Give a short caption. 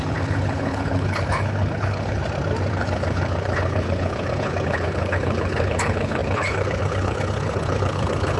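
Old farm tractor engines running steadily, a continuous engine drone with a strong low hum.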